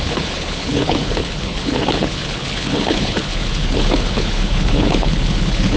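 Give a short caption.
Rain pattering on a car's windshield and roof with many sharp drop taps, heard inside the cabin over the low rumble of the car driving on a wet road.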